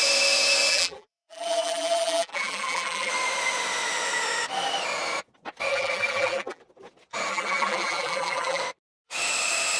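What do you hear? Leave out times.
About nine short sped-up clips of motorised tools, each a steady high whine that cuts off abruptly, with the pitch changing from clip to clip. The first clip is a Makita cordless drill turning the table's elevation reduction gear, which drives the lift through chains, sprockets and screw shafts.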